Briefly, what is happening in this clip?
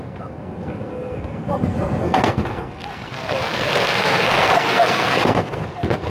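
Fireworks display.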